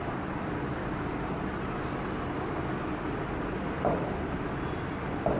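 Steady room hiss with two short taps, about four seconds in and again near the end: a finger or stylus tapping the glass of an interactive touchscreen board.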